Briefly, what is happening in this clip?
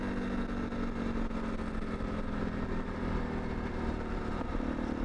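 Single-cylinder 250cc dual-sport motorcycle engine under way.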